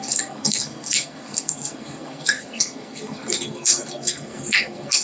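Close-up eating sounds from someone eating fried rice by hand: wet smacking and clicking of the mouth while chewing, coming as irregular short clicks about two or three a second.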